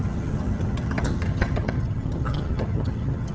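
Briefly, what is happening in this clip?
Close-up eating sounds: chewing, lip smacks and sticky finger clicks as grilled chicken and rice are eaten by hand, over a steady low hum.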